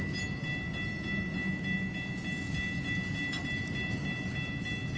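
Freight train of autorack cars rolling past: a steady, heavy rumble of wheels on rail, with a steady high-pitched ringing tone over it.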